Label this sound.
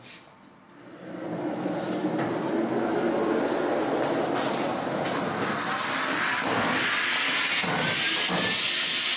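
panel saw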